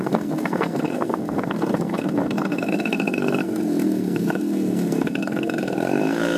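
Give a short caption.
Motorcycle engine heard from on board while riding.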